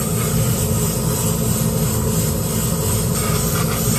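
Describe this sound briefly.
Gravity-feed airbrush spraying paint.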